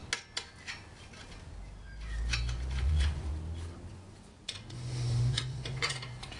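Allen key turning M6 bolts into the steel frame of a belt grinder: light metallic clicks and scraping as the key is turned and reset in the bolt heads, with two longer spells of low rubbing.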